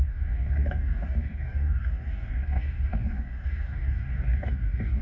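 Vehicle driving on a snow-covered road, heard from inside the cab: a steady low rumble of engine and tyres with scattered light knocks and rattles.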